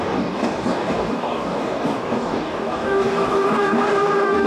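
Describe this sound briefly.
Narrow-gauge steam train running along the track, wheels clicking over the rail joints.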